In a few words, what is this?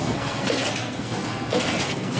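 wire cutting machine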